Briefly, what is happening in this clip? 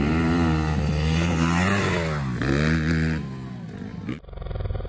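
Dirt bike engine revving up and down several times.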